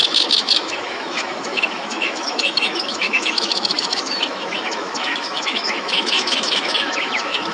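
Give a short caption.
Birdsong of harsh, chattering phrases repeated again and again with hardly a pause, typical of an oriental reed warbler singing, over a steady background hiss.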